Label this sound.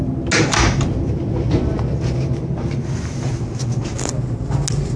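door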